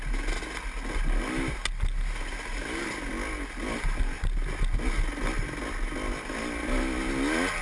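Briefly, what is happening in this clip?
Dirt bike engine revving up and down over and over while riding a rough trail, with rattling from the bike and wind rumble on the helmet-camera microphone.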